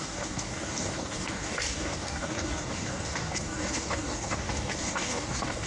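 A pot of chicken and vegetable soup boiling steadily, a continuous bubbling hiss with many small, irregular pops and crackles.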